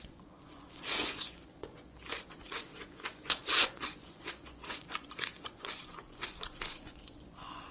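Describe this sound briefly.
Close-miked eating: wet chewing of boiled pork belly and crunching of napa cabbage kimchi.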